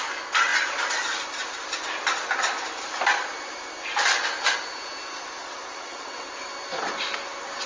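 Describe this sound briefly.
Long steel band saw blade clattering and rattling as it is lifted and fitted onto a band mill's wheel.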